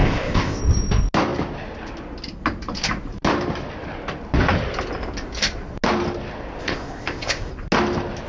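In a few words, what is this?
gun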